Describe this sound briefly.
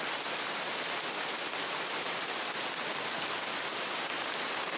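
Steady rain falling: an even, unbroken hiss with no single drops or rumbles standing out.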